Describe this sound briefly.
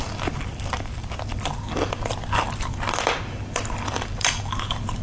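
Close-miked biting and chewing of crispy fried pork belly: many irregular crunches as the crisp pieces are bitten off and chewed.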